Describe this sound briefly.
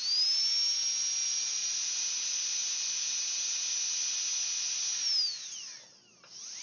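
Dentist's high-speed drill whining at a steady high pitch.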